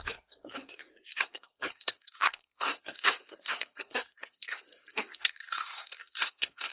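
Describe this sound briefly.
Close-miked crunching and chewing of a crisp deep-fried perilla seed-stalk fritter, bite after bite, with several louder spells of crunching between quieter chewing.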